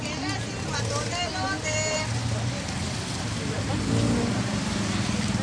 Parque Benito Juárez
Street food vendors
Siquichum, Guatemala, 1 July, 18:24